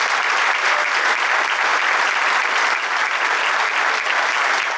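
Crowd applauding: many hands clapping steadily without a break.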